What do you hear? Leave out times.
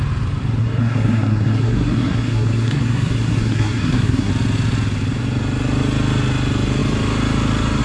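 ATV (quad) engine running steadily under way on a dirt trail.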